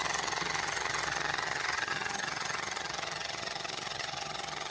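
Homemade paper V-twin engine running on compressed air: a steady, fast rattling clatter mixed with the hiss of air escaping through its valves.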